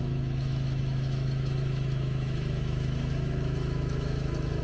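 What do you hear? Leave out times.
Cub Cadet CC30H riding lawn mower's engine running steadily as it mows.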